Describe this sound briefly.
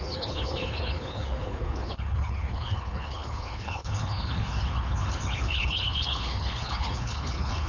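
Outdoor garden ambience: small birds chirping and singing now and then over a steady low rumble.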